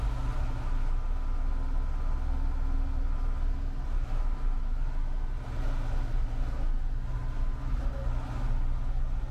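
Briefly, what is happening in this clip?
Mercedes-Benz MB-trac tractor's diesel engine running steadily.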